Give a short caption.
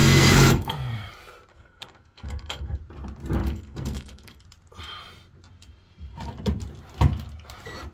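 Power drill-driver spinning a 1.5-inch self-tapping screw, with no pilot hole, through a steel electrical box into the container's corrugated steel wall. It runs in bursts.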